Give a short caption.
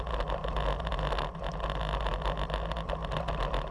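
Steady wind rushing over a bicycle-mounted camera's microphone at racing speed, with a low rumble of road-bike tyres on rough asphalt.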